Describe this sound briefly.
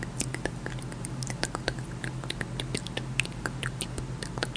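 Close-miked ASMR mouth sounds.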